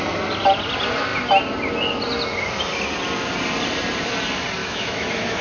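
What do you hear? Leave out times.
DJI drone's propellers buzzing in flight: a steady whine of many close tones that drift slowly in pitch.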